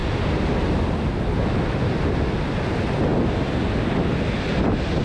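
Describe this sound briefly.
Heavy surf breaking and churning against a rocky shore, with strong wind buffeting the microphone: a loud, steady rushing roar.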